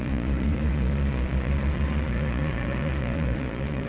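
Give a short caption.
Inside a Scania CN230UB Omnicity single-decker bus on the move: the engine drones steadily.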